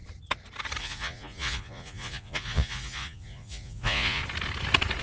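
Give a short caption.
A polishing pad scrubbing abrasive polish over a plastic wood-grain shifter bezel.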